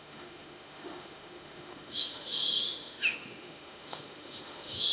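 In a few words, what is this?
insects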